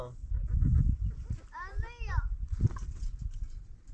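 Goat bleating: two quavering bleats, a short one at the start and a longer one about two seconds in.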